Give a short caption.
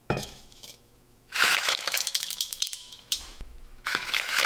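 Chef's knife slicing a Korean green onion (dae-pa) into thin strips on a wooden cutting board.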